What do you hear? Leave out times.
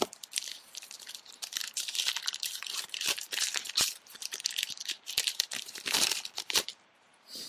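A trading card pack's wrapper being torn open and crinkled in the hands: a couple of short crackles, a brief pause.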